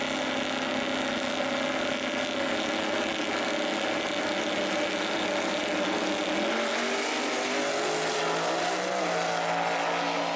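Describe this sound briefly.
Drag-race engines of a twin-turbo Mustang and the car in the other lane running loudly and steadily at the starting line.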